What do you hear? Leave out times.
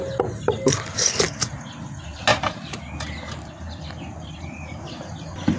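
Long wooden pestle pounding a wet mash of red vegetables in a wooden mortar.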